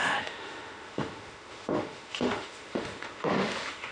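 Handling noise from a plastic cordless drill battery pack being picked up and moved: a string of short knocks and rustles about half a second apart, the loudest near the end.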